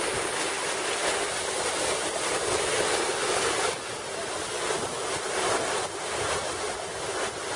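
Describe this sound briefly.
Waterfall rushing steadily as it pours over the rock into a large pool below.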